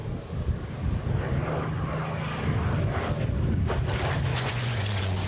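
Supermarine Spitfire's V12 piston engine at high power in a low, fast flyby, its note dropping in pitch as it passes about four seconds in. The sound cuts off suddenly near the end.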